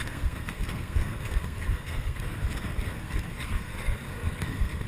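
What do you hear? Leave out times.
Wind buffeting a chest-mounted GoPro HD2 on a bicycle at speed: a steady low rumble, with a few light clicks scattered through it.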